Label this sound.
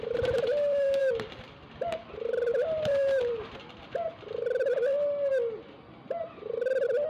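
dove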